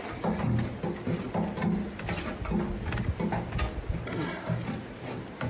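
Light knocks and clinks from a small sheet-metal wood stove, about two a second and irregular, as pieces of fuel are set in its firebox by hand. The steel box rings briefly after each knock.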